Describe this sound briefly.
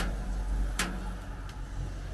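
A handful of short, sharp clicks and knocks as a polycarbonate sheet is handled and worked along its edge, over a low steady rumble.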